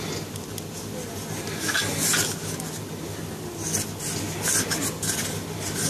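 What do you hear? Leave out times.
Light handling sounds from an aluminium Xiaomi 10400 mAh power bank being turned over in the hands: soft rustling of its wrapping and a few sharp clicks.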